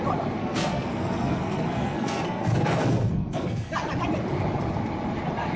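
Sawmill machinery running, a steady mechanical din from the band saw mill, swelling louder for about a second roughly two and a half seconds in.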